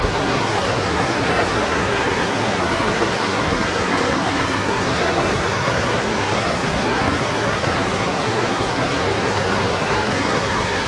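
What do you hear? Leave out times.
Steady rush of a rocky mountain stream, with water pouring over a small cascade and through a riffle.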